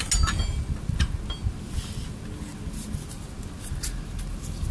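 A few light metallic clicks and scrapes, bunched in the first second and a half, as a T-handle wrench is worked on a motorcycle's oil drain bolt. Then only a faint low rumble in the background.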